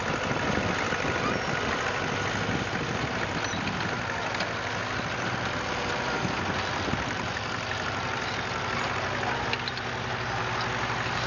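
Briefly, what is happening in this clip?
Vintage Caterpillar diesel crawler tractor running steadily under load, with a constant low engine note as it drags a levelling blade across rough ground. Other old diesel machinery runs in the background.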